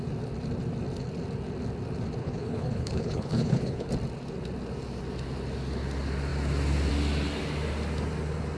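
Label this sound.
bicycle wind noise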